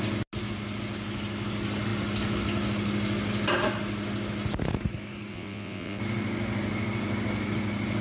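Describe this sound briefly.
A steady low mechanical hum.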